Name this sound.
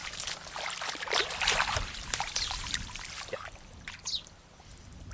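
water splashing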